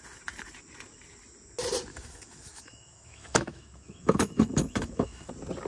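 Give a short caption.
Steady high-pitched insect chorus.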